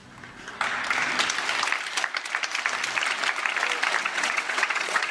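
Theatre audience bursting into applause about half a second in: dense, loud clapping from a large crowd at the end of the ballet piece.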